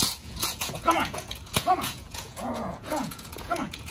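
A dog barking in a quick run of short barks that fall in pitch, mixed with sharp cracks.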